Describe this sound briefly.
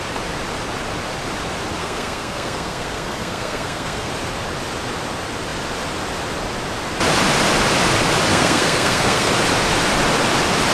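Whitewater of a mountain creek rushing over boulders, a steady rush of water.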